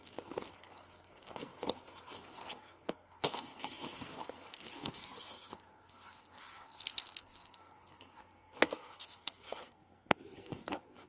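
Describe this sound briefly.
Fabric waist bag rustling and crinkling as it is handled, in irregular bursts with short pauses and a few sharp clicks.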